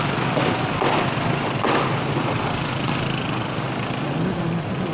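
Five sharp, shot-like bangs within about three seconds, the loudest nearly two seconds in, over the steady running of motorcycle engines.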